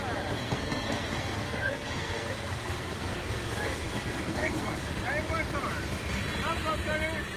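Freight train rolling past, a steady loud rumble and clatter of tank cars' wheels on the rails, with the rear of the train going by near the end.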